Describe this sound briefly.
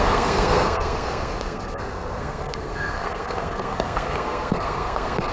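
Surf washing in on a sandy beach: a steady wash of water noise.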